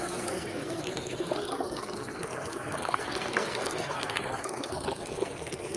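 Spring water trickling over rocks into a small pool, a steady running-water sound.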